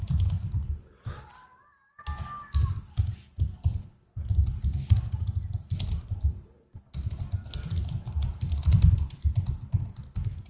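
Typing on a computer keyboard: quick runs of keystrokes broken by brief pauses.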